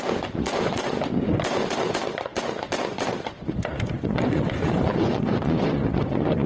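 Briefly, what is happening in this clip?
AR-15 rifle in 5.56 fired in quick strings of shots.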